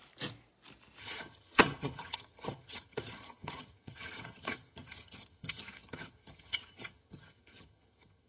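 Clear blue slime with small beads in it being pressed, folded and stretched by hand: irregular sticky crackles and little pops, dying away about a second before the end.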